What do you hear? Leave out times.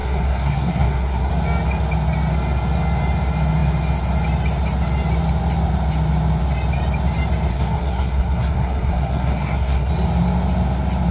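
Heavy diesel mining machinery running steadily: a constant low engine drone, with light intermittent rattling higher up.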